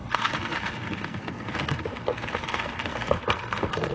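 Iced chocolate latte with ice poured from a pitcher into a tall plastic cup. The ice clinks and rattles in a dense run of rapid clicks that starts just after the beginning.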